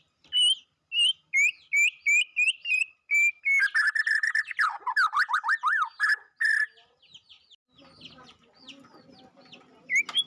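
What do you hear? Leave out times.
Bornean white-rumped shama (murai batu) singing: a run of short, loud rising whistled notes with some lower sweeping phrases.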